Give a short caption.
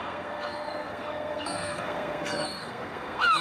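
Herring gulls calling.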